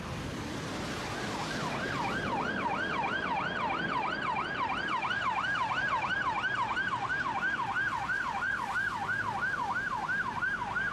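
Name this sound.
police siren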